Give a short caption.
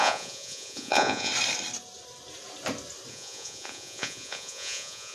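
Metal cookware handled on a stove.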